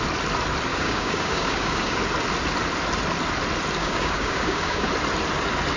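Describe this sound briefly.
Small trout stream flowing over a shallow riffle: a steady, even rush of water.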